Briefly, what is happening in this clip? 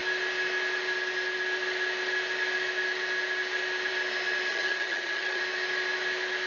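Shop vacuum running as the suction source of a vacuum-forming table, a loud steady whine.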